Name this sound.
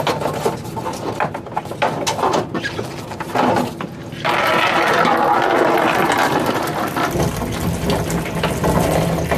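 washer fluid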